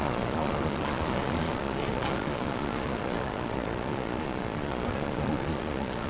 Porto, Francisco de Sá Carneiro Airport, main hall - check-in line
main hall ambience. a line of passengers waiting for their check-in. muttered conversations. a guy cleaning the tops of the check-in stalls, throwing around roof panels.
3 October, 04:40